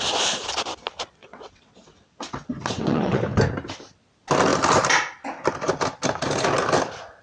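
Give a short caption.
Irregular handling noise: knocks, clunks and rubbing against the phone, with the sound cutting out completely several times.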